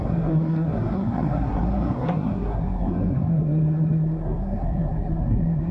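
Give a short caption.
Fiat 126p's rear-mounted two-cylinder engine running as the car drives along, heard from inside the cabin.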